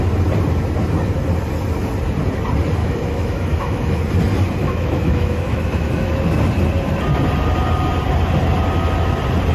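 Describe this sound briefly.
Electric train running, heard inside the carriage: a steady low rumble of wheels on track.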